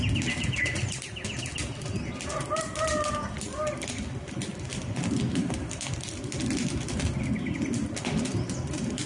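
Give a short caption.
Wood campfire crackling, with a dense run of sharp pops and snaps over the low rush of the flames.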